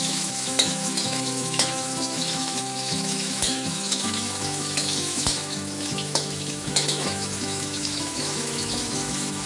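Carrot sticks frying in hot oil in a wok: a steady sizzle with fine crackling, as a metal slotted spatula stirs them, with a few sharp clicks along the way.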